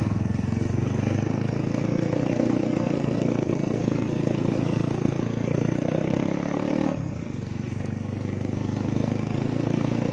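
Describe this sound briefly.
Motorcycle engine running during a ride, heard from the rider's seat.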